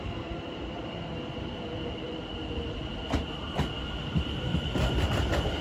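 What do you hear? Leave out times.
Greater Anglia Class 720 Aventra electric multiple unit approaching and running past along the platform, growing louder, with a steady high-pitched whine over the rumble of its wheels.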